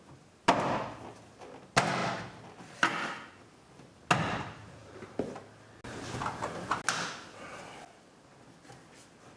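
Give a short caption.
A hand thumping a 1965 Pontiac GTO's interior door trim panel to snap its retaining clips into the door.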